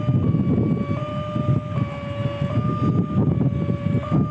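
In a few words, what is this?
crossing alarm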